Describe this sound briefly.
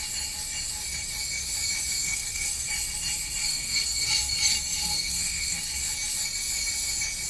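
Steel plane iron rubbed back and forth on a wet sharpening stone.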